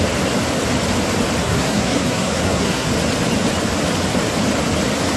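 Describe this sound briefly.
Fast-flowing rocky mountain stream rushing and splashing over boulders in small cascades: a loud, steady roar of white water.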